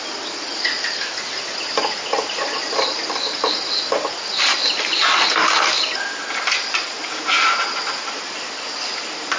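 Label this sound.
insects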